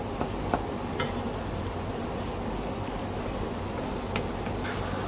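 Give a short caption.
Beef keema and urad dal sizzling in oil in a frying pan while a wooden spatula stirs and scrapes through it, with a scattering of sharp clicks of the spatula against the pan.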